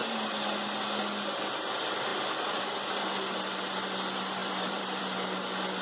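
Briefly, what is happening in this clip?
Countertop blender running steadily as it blends carrot cake batter.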